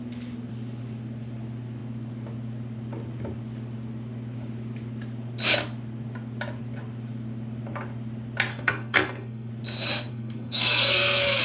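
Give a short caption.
DeWalt cordless drill/driver run in several short bursts, its motor whining, as it drives cabinet handle screws through the door, with clicks and knocks of handling between the runs. A steady low hum sits underneath.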